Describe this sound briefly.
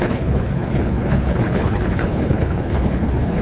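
Scania K280UB bus with its 9.3-litre five-cylinder Scania DC9 diesel running under way, heard from on board: a steady low engine note mixed with road rumble and scattered short rattles.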